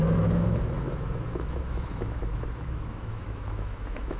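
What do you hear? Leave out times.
Cloth rubbing over the leather trim and metal rivets of a Louis Vuitton canvas handbag: soft rustling handling noise with a few faint clicks.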